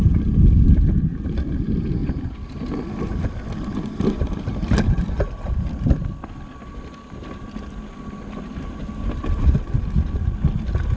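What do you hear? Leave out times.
Wind rumbling on the action camera's microphone together with the tyre noise and rattle of a Scott Voltage electric mountain bike riding fast down a rough dirt trail, with occasional knocks over bumps.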